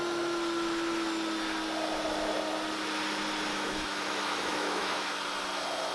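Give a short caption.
Pressure washer running.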